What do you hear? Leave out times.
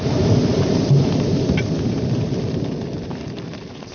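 Rain falling on the fabric of a fishing shelter.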